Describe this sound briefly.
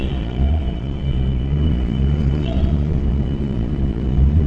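Steady low rumble of a car's engine and tyres on the road, heard from inside the moving car in city traffic.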